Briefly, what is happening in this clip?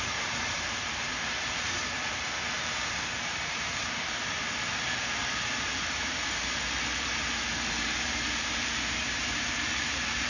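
Large vertical band saw running steadily, its blade ripping lengthwise through a big hardwood log.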